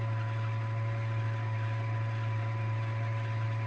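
Janome DC6050 sewing machine's motor running the bobbin winder steadily at constant speed, winding thread onto a bobbin; an even hum with a couple of fainter steady higher tones, unchanging throughout.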